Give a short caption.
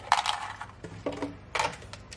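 Crinkling of a clear plastic sleeve of brown rice crackers being handled, with a quick run of crisp clicks and taps as crackers are taken out and laid on a plate.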